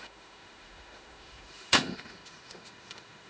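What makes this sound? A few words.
water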